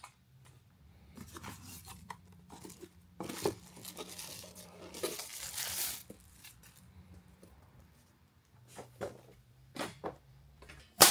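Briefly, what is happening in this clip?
Hand assembly sounds: scattered clicks and knocks of metal parts and tools being handled and screws being turned into a plastic mounting bracket.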